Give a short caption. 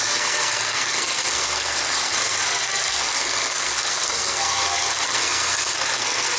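Steady mechanical whirr under a constant hiss, with a low hum that swells and fades unevenly.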